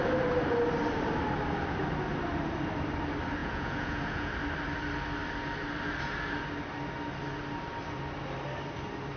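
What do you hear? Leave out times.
Inside a rapidKL ART Mark III (Bombardier Innovia Metro 300) linear-induction-motor train car as it runs, with a steady high whine.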